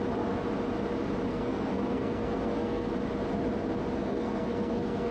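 Steady machine drone with a constant mid-pitched tone running through it.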